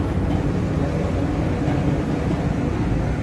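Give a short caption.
Steady low engine rumble on a roll-on/roll-off ferry's steel vehicle deck, with a faint constant hum.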